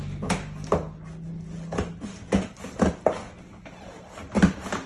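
Cardboard shipping box being opened by hand: its flaps pulled back and the box handled, giving a string of short, irregular knocks and scrapes.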